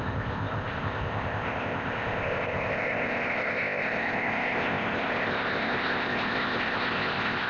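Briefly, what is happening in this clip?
Scania R 560's 15.6-litre V8 diesel idling steadily, with an even hum.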